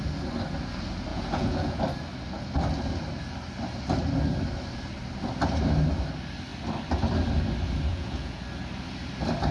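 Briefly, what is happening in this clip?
Diesel earthmoving machines working.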